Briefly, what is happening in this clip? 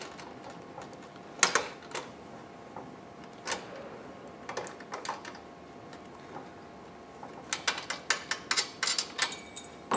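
Small metal clicks and knocks from speed skates being mounted and levelled in a metal skate-sharpening jig.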